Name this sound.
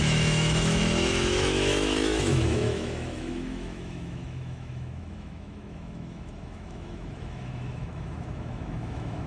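motorcycle exhaust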